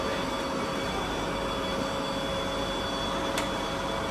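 Transit bus idling at a stop with its doors open: a steady mechanical hum with a faint high whine, and a single sharp click about three and a half seconds in.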